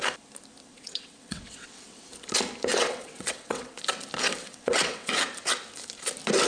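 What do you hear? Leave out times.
Small metal filling knife scraping and stirring Gyproc Easifill filler in a plastic pot, with only a little water in it, so the mix is still stiff and powdery: a run of quick gritty scrapes.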